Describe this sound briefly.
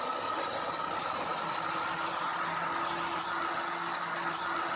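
Electric mixer-grinder running at full speed, blending cooked elephant yam and jaggery syrup in its juice jar: a steady motor hum with a high whine over the churning of the thick mix.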